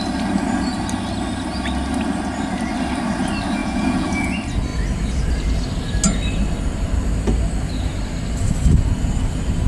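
Cooking oil pouring in a steady stream into a cast-iron skillet, stopping about four seconds in. A low outdoor rumble follows, with a single sharp click.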